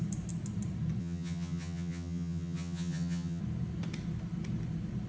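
Quick, light clicks in short runs come from a small toy ball as it is rolled and played with. They sit over a steady low hum.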